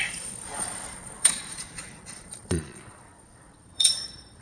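Scattered clicks and knocks of metal tools and engine parts being handled during a piston install. A dull thud comes a little under three seconds in, and a sharp metallic clink rings briefly about four seconds in.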